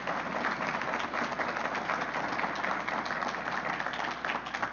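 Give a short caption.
Audience applauding.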